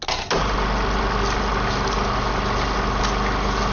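A motor vehicle engine idling steadily, after two sharp clicks in the first half second.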